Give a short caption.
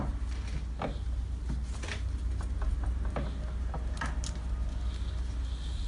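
Schaublin 102 lathe spindle and W25 reduction gear being turned by hand: about five irregular metallic clicks.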